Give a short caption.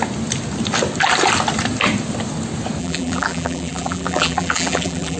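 Hands squeezing and rubbing a soaked, softened sliver of soap in a basin of soapy water, making wet squishing and lathering sounds in irregular bursts with small splashes.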